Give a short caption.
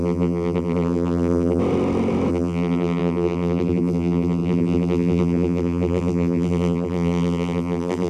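Motorcycle engine running under way, heard from the moving bike with steady road and wind noise.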